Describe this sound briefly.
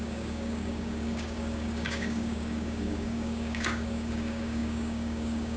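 Steady low electrical or mechanical hum of background noise, with scattered brief light rustles and taps as cardstock is handled and pressed down by hand.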